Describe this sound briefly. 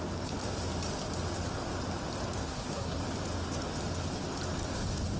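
Wind buffeting the microphone: a steady, loud rushing noise with a deep rumble underneath.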